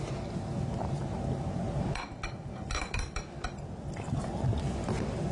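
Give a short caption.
Tableware clinking at a meal: small glass tea cups, saucers and cutlery tapping on plates and a glass-topped table. The taps are scattered and short.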